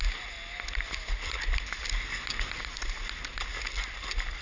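Irregular sharp clicks and crunches of snowboard gear moving over packed snow, with a low wind rumble on the camera microphone.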